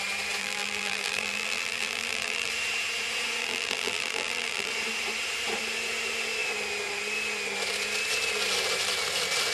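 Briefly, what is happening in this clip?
Countertop blender with a glass jar running a smoothie of fruit, spinach, ice and water.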